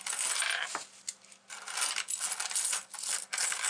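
Soviet kopeck coins poured from a hand onto a heap of coins on a table, clinking and jingling. The clinking comes in two runs, with a short lull about a second in.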